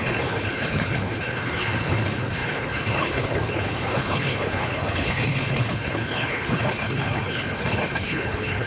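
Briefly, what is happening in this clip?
Double-stack container train's well cars rolling steadily past close by: a low rumble and irregular rattling of wheels and cars on the rails, with a thin, steady high whine running through it.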